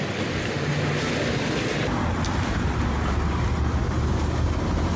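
City street traffic noise, with a steady low engine rumble from a nearby vehicle that grows stronger about two seconds in.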